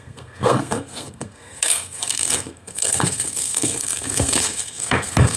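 Unboxing handling noise: a series of sharp clinks and knocks, about six, as the boxed iPad and hands bump against a glass tabletop.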